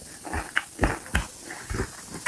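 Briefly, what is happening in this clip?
A person chewing and biting food close to the microphone, with irregular short crunches and mouth clicks.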